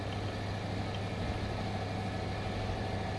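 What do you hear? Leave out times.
Kanto Railway KiHa 005 diesel railcar running, its DMH17C eight-cylinder diesel engine humming steadily over the rumble of the car on the rails.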